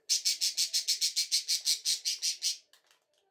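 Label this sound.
bird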